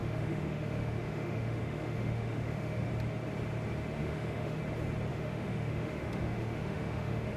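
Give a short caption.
A steady, unchanging machine hum: a low drone with a couple of thin, steady whining tones above it and a constant hiss.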